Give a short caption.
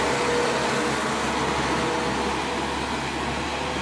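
Diesel railcar engine running as the train pulls out, its pitch rising as it gathers speed.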